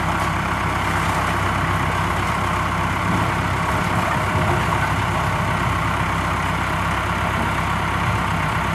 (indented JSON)
{
  "title": "tractor arriving",
  "description": "stafsäter recordings.\nrecorded july, 2008.",
  "latitude": "58.31",
  "longitude": "15.67",
  "altitude": "104",
  "timezone": "GMT+1"
}